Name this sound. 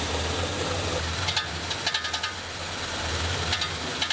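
truck engine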